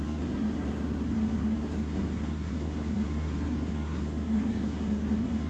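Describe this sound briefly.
A machine running steadily with a loud, unchanging low hum.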